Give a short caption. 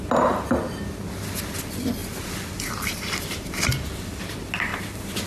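A few faint, sharp clicks and light knocks of small kitchen handling.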